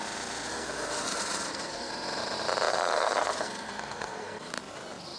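Needle and thread pulled through cloth in hand stitching: a short rasp about three seconds in, then two faint clicks near the end, over a steady hiss.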